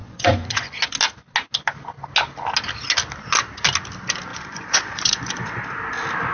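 Socket ratchet on a long extension turning a spark plug in the cylinder head, its pawl clicking in quick irregular runs. The clicking stops about five and a half seconds in and a hiss slowly grows louder.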